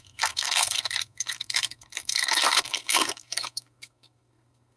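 A stack of glossy hockey trading cards being flipped through in the hands, cards sliding and snapping against each other. It is an irregular run of crisp rustles and small snaps lasting about four seconds.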